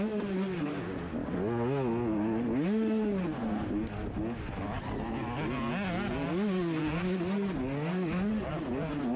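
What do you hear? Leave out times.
125cc two-stroke motocross bike engine revving hard and backing off again and again.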